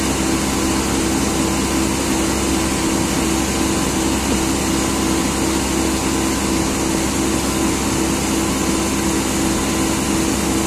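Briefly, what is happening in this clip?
Engine of a passenger engine boat running steadily while under way, a constant drone with an even hiss of water and wind over it.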